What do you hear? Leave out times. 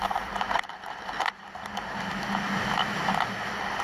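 Skis scraping over hard-packed groomed snow during a fast downhill run: a steady scratchy hiss broken by frequent sharp crackles as the edges bite and chatter.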